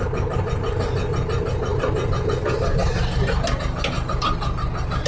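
Hattat tractor's diesel engine idling steadily, heard from inside the cab, while the rear hydraulic lift raises its arms with the hitched implement. A few short light clicks in the second half.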